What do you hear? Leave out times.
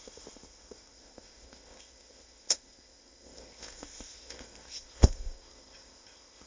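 Fishing gear being handled in a plastic sit-on-top kayak.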